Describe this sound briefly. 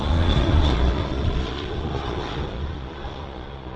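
Twin jet engines of an Airbus A320-200 airliner on landing approach, gear down, passing low overhead.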